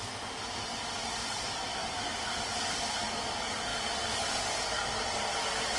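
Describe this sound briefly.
Narrow-gauge steam train running.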